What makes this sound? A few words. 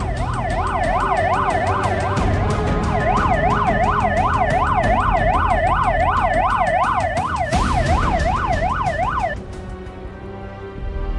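police siren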